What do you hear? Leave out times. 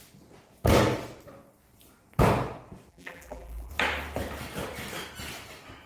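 Separate knocks and thuds of things being handled and set down in a kitchen, with stretches of rustling between.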